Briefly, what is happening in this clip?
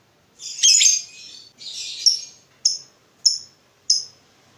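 Lovebird calling.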